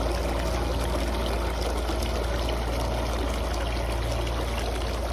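Water from a tiered stone garden fountain falling in thin streams and splashing into the basin: a steady trickling splash, with a low steady hum underneath.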